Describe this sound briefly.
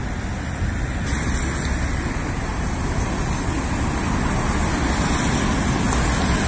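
Road traffic passing on a city street.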